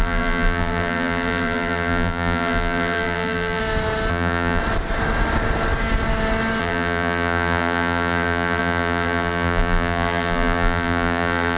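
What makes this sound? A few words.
model aircraft motor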